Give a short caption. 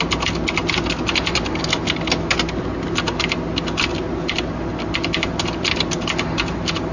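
Xenics Stormchaser mechanical keyboard with Cherry MX Blue switches being typed on quickly and continuously: a dense run of sharp, clicky keystrokes, broken by a few brief pauses.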